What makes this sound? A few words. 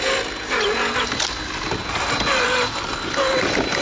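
RC crawler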